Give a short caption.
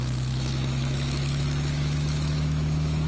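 Rolls-Royce Merlin III V12 of a Hawker Hurricane Mk.I running at low taxiing power, a steady rumble from the engine and propeller.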